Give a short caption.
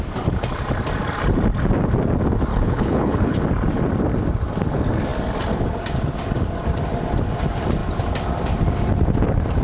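British Rail Class 37 diesel, 37518, with its English Electric V12, working a train of Mk1 carriages at speed. It is heard from an open carriage window, with wind buffeting the microphone and a steady rumble of the train running. The carriage wheels click repeatedly over rail joints.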